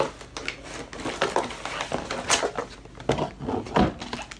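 Toy packaging being handled: crinkling rustles with a few sharp clicks and knocks, the loudest about four seconds in.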